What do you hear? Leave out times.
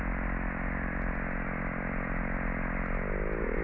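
Single-engine light aircraft's engine and propeller droning steadily in flight.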